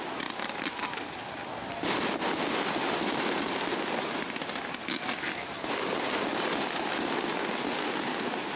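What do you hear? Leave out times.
Fireworks going off: a dense, continuous crackling and popping that keeps on without a break.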